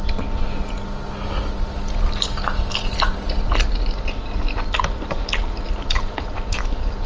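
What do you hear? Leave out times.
Close-miked chewing of a mouthful of roti john, a soft bread sandwich filled with meat, egg and cheese: a run of irregular wet mouth clicks and smacks over a low steady hum.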